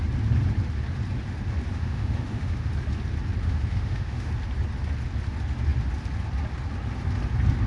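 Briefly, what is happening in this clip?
Thunderstorm with rain falling steadily and thunder rumbling low.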